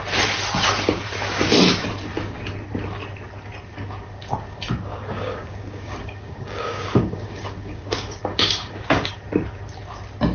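Close-up eating sounds: wet chewing and mouth noises, with fingers picking meat and rice off a bone on a plate making small clicks and ticks. A louder breathy burst comes about one and a half seconds in.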